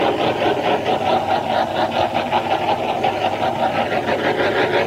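Handheld gas torch running with a steady hiss and a fast flutter as its flame is swept over wet poured acrylic paint to bring up cells.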